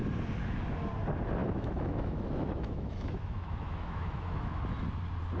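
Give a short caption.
Wind rushing over the microphone with road noise from riding at speed on an electric micro-mobility vehicle through car traffic.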